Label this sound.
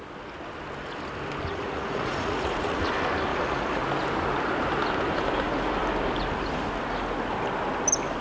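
stream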